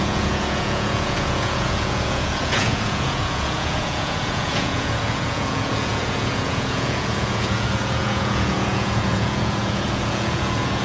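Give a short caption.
Steady hum of factory machinery among quilting machines.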